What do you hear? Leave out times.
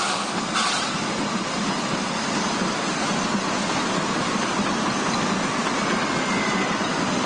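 Narrow-gauge steam train of a tank locomotive and wooden carriages running steadily, with the rumble and rattle of wheels and running gear.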